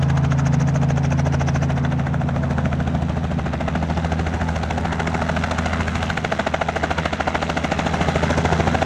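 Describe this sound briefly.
A light aircraft's piston engine runs steadily at low power while it taxis.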